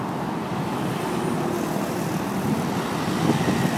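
Steady hum of distant road traffic.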